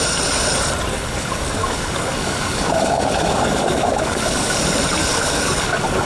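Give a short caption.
Scuba diver breathing through a regulator underwater: a hiss on each inhalation.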